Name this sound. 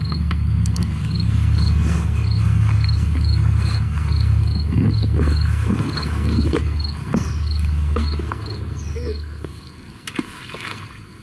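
cricket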